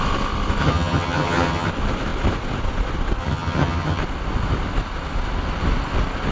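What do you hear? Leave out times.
BMW G310 GS's single-cylinder engine running steadily in sixth gear at road speed, heard from the rider's camera with heavy wind rumble on the microphone.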